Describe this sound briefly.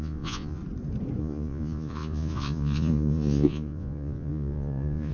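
Scattered crackles and rustles of handling noise over a steady low rumble, as a cat-teaser wand is held and its fur lure dangled and swatted by a cat.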